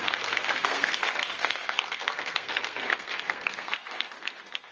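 A roomful of people applauding, many hands clapping together; the clapping fades away near the end.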